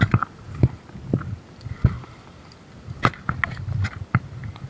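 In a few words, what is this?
pebbles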